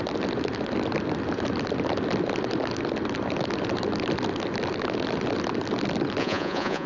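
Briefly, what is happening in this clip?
Steady, dense crackling hiss with no distinct sounds standing out of it.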